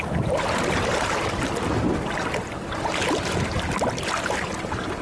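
Water splashing and lapping at a boat's hull as a chinook salmon held by hand in the water is released, a series of small irregular splashes over a steady low background.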